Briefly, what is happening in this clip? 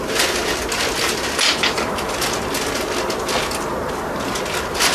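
Thin clear plastic bag crinkling and rustling as it is opened and handled, in repeated short bursts.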